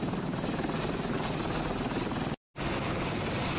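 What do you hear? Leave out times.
UH-1Y Venom helicopter running: steady rotor and turbine noise with a thin high whine.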